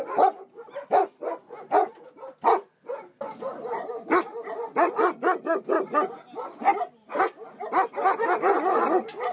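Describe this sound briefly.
Dogs barking over and over.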